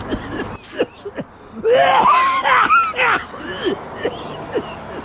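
Human voices making short laughing and exclaiming sounds, with a loud wavering cry about two seconds in that lasts around a second and a half.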